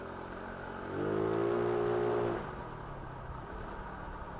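Yamaha Mio Sporty scooter's single-cylinder four-stroke engine, bored up to 59 mm with a 28 mm carburettor, running under way. About a second in, it revs up, holds for about a second and a half, then eases off.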